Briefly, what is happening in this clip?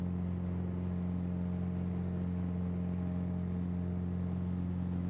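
Piper Cherokee Six's six-cylinder Lycoming engine and propeller at takeoff power, heard from inside the cabin: a loud, steady drone through the takeoff roll and climb-out.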